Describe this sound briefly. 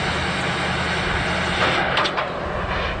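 Oxy-acetylene cutting torch hissing as it cuts the steel hoop bands of a concrete stave silo.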